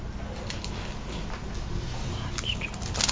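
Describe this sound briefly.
Handling noises from small objects on a table.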